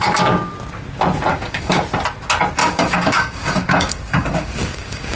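Irregular clicks, taps and knocks as the under-engine access plate over the oil filter is unbolted by hand and taken down.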